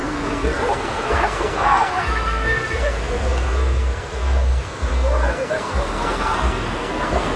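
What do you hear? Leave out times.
Shallow surf washing around the wader, with gusting wind buffeting the microphone and a crowd of onlookers talking indistinctly in the background.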